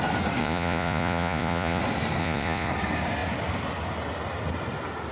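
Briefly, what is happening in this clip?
Freight train of covered wagons rolling past at close range, the wheels running over the rails with a clatter.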